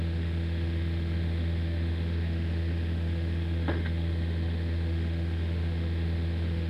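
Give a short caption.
Aircraft engine drone heard inside the cabin during cruise, steady and loud.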